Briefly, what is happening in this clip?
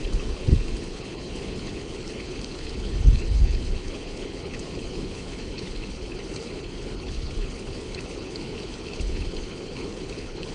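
Heavy thunderstorm rain falling steadily.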